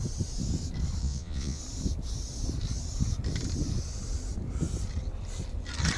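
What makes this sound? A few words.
spray paint can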